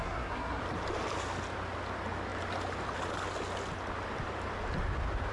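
Steady rushing of a shallow, rocky stream, with a low rumble of wind on the microphone that swells about five seconds in.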